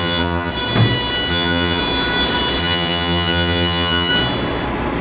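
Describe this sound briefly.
Power wheelchair drive motors giving a steady electric whine as the robot base turns.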